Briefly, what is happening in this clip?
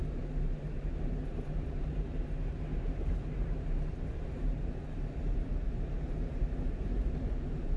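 Steady engine and road noise inside the cab of a one-ton truck cruising at highway speed, with a constant low engine drone.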